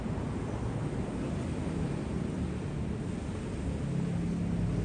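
Busy city street ambience: a steady rumble of road traffic, with a vehicle engine's hum growing a little louder near the end.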